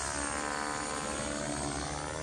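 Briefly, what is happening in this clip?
Gaui X5 electric RC helicopter flying 3D aerobatics: the motor whine and rotor noise rise and fall in pitch again and again as it swoops past.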